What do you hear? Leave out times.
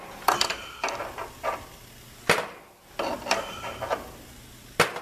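Irregular metal clicks and clinks as a hand tool works at the brass service-valve fittings and caps of an air conditioner's outdoor condensing unit.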